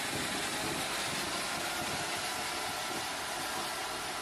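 Rajeshwari Fireworks multi-colour anar (flower-pot fountain firework) burning at full flow, with a steady rushing hiss of spraying sparks that eases slightly over the last couple of seconds.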